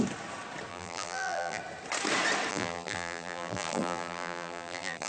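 Badminton rally in an indoor arena: sharp rackets-on-shuttlecock hits at irregular intervals, the loudest around the middle, with short squeaks of shoes on the court floor.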